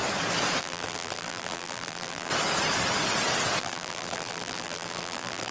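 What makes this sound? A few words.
rain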